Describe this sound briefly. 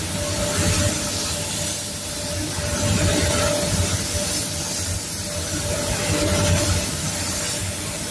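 DeVilbiss gravity-feed spray gun hissing as its compressed air atomises clear coat, the hiss rising and falling in level as the gun moves.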